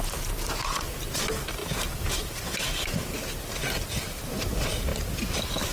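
Small household items being rummaged through and pulled off an ash-covered bamboo shelf: scattered light clicks and knocks.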